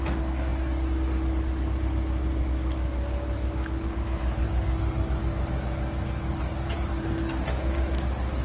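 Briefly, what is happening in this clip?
Hydraulic pump of a radio-controlled excavator running steadily, a constant hum with a steady whine, its loudness pulsing as the boom and bucket work; a few small clicks and scrapes as the bucket digs and drops loose soil.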